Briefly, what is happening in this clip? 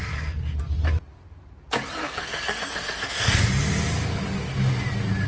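Jeep Comanche's 4.0-litre Renix-injected straight-six running and being blipped at the throttle several times, its pitch rising and falling with each rev. It is being tested after a throttle body cleaning and throttle position sensor adjustment meant to cure a misfire and rough, surging idle.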